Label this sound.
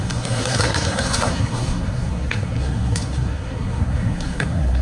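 hydraulic couplers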